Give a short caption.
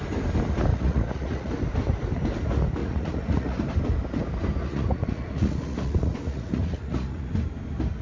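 NYC Subway train running on elevated track: a heavy steady rumble with wheels clattering over the rails.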